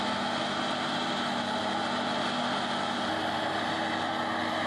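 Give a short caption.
Claas Jaguar 850 forage harvester running steadily while chopping maize and blowing it into a trailer, a loud, even drone with a held hum.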